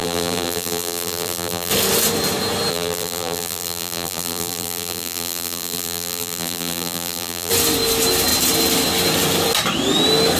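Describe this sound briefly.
Bissell upright vacuum cleaner running steadily with a high motor whine, its brush roll sucking up shredded paper from carpet.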